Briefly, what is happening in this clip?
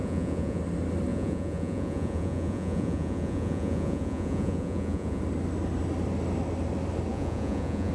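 Cabin noise of a Cessna 208 Caravan in flight on approach to land: its single Pratt & Whitney PT6A turboprop engine and propeller drone steadily, with a steady mid-pitched tone held over the low rumble.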